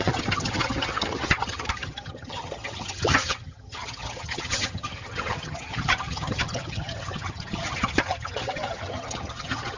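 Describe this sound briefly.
Water splashing and trickling: catfish thrashing in a metal pot of water, and feet wading through shallow water.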